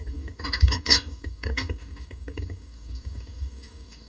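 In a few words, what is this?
pit stop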